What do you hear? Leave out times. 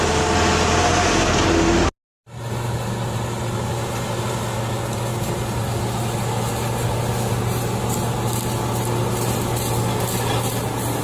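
Large articulated-tractor diesel engines running steadily.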